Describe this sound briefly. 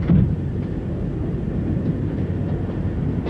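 Railway carriage rumbling along, heard from inside.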